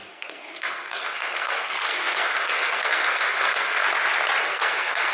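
Congregation applauding: many hands clapping together, starting about half a second in and keeping on steadily.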